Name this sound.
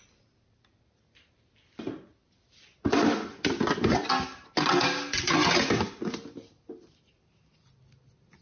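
tin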